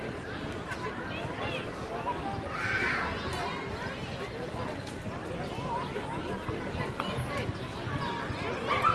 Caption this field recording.
Kids playing, people talking, distant, dog barking distant, car passes by.